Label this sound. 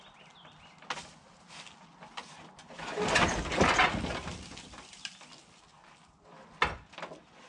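tin roof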